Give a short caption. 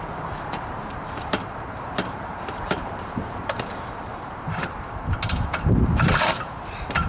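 1975 Husqvarna 250 two-stroke motocross engine being kicked over.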